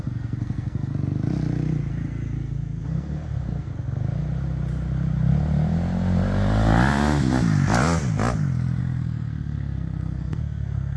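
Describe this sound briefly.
2015 Husqvarna FC250 dirt bike's four-stroke single-cylinder engine running as it is ridden.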